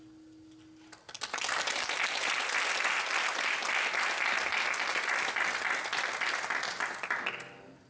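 The last held note of an acoustic guitar rings out and stops, then an audience bursts into applause about a second in, clapping steadily and dying away near the end.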